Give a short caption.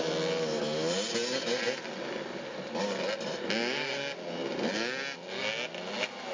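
Several motoball motorcycles' engines running together, revving and dropping in constant, overlapping swings of pitch as the riders accelerate, brake and turn across a dirt pitch.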